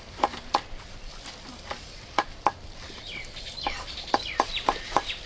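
Cleaver chopping red chilies on a thick wooden chopping block: a steady run of sharp knocks about three a second, with a short pause a little after a second in.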